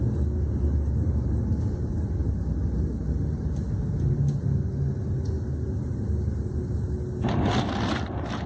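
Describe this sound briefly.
Cabin noise inside a long-distance coach at highway speed: a steady low rumble of engine and tyres.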